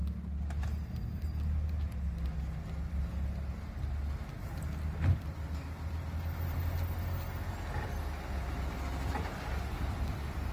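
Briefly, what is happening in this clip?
Side-loader recycling garbage truck's diesel engine running as its arm lifts and tips wheelie bins into the hopper. Three sharp knocks stand out.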